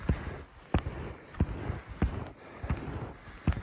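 Steps on skis through deep snow: a short crunching stroke about every two-thirds of a second, some six in all.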